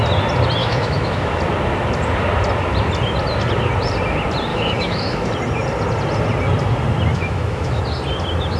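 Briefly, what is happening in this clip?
Jet airliner engines.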